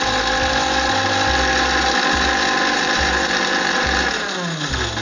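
Electric mixer grinder running at full speed in its small jar, grinding fried boondi and a few cloves into powder. Near the end the motor is switched off and its hum falls in pitch as it slows down.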